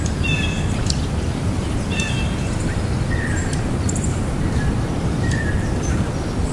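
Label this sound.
bird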